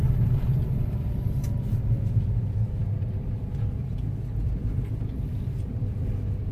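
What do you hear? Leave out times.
Car driving, a steady low rumble of engine and road.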